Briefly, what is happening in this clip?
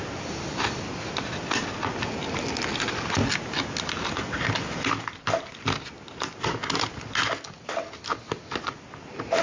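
Irregular clicks, taps and rustling of small tools and plastic parts being handled while an LED inspection lamp is worked on.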